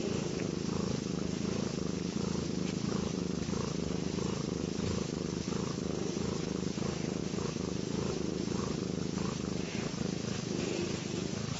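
Grey tabby cat purring steadily and faintly while being stroked on the cheek.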